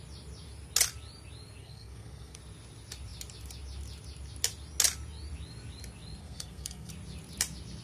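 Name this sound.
camera shutter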